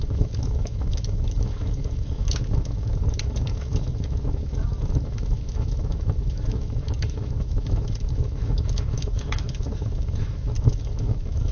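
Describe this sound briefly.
Fire crackling: irregular sharp pops and snaps scattered over a steady low rumble.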